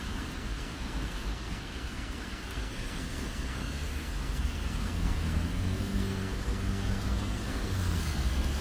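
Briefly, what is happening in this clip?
Traffic on wet city streets: a steady hiss of tyres on the wet road.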